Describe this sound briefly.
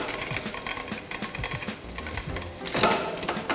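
Bicycle drivetrain turned over by hand in a repair stand.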